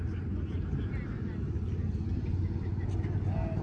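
Outdoor background on an open airfield: a steady low rumble with faint voices of people at a distance.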